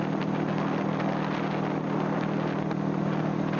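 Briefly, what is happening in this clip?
A 1979 Suzuki GS425L's air-cooled parallel-twin engine running steadily under way, holding an even pitch as the motorcycle cruises at a constant speed, with wind rush over the microphone.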